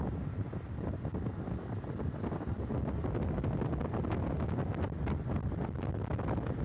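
Wind buffeting the microphone on a moving motorcycle: a loud, continuous rumble, with the motorcycle running beneath it.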